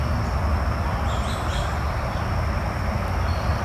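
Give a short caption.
Outdoor ambience.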